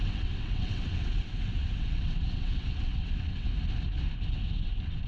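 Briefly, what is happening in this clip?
Motorcycle engine running while riding along a road, its pitch rising and falling a few times with the throttle, under heavy wind noise on the microphone.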